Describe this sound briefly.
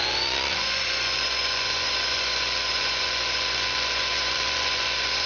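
A few light knocks.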